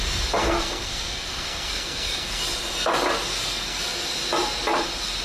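Cast iron grating covers clanking as they are handled on a stack: about five metallic knocks with a short ring, scattered through, over a steady low factory hum.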